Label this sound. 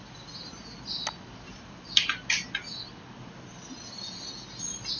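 mouse click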